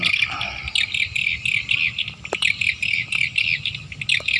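Field insects chirring in a dense, rapidly pulsing chorus, with a few sharp clicks and a faint low rumble underneath.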